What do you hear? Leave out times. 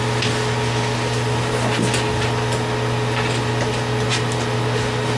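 Steady electrical or fan hum from room equipment.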